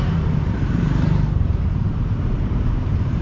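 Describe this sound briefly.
Street traffic noise: a steady rumble of road traffic.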